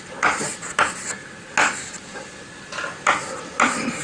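Chalk writing on a blackboard: about five sharp, irregularly spaced taps of the chalk striking the board, with faint scratching between.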